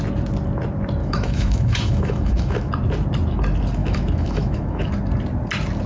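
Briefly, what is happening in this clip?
A person chewing and biting food, with scattered sharp clicks and a few louder smacks, over a steady low hum.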